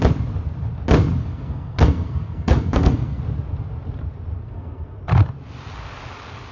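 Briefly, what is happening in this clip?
Starmine fireworks.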